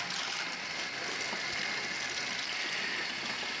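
Water from a garden hose splashing steadily onto potted plants, leaves and soil, a continuous even hiss.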